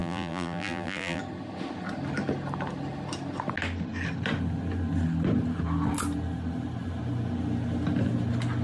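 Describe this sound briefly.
Workshop hand-work sounds: scattered clicks and taps.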